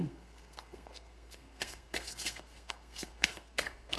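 A tarot deck being shuffled by hand: irregular quick card snaps and flicks, sparse at first and getting busier about two seconds in.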